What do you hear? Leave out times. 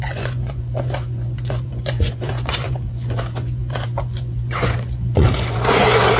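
Close-miked eating of a breakfast croissant sandwich.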